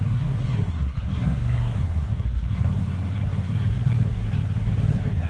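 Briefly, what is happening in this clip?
Polaris RZR XP Turbo side-by-side engine running under load as it crawls over a rock ledge, its pitch rising and falling with the throttle.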